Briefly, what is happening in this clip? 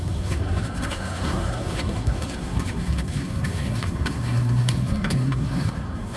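Knife clicking and scraping as fruit is peeled and sliced into a metal scoop.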